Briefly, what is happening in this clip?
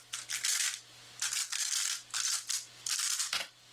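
A 3x3 speedcube turned at speed.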